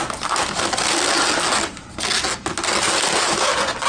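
Latex modelling balloons rubbing against each other and against hands as they are twisted and wrapped into place, a dense rustling with two short breaks around the middle.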